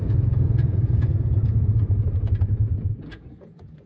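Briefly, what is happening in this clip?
Side-by-side UTV engine running steadily under way.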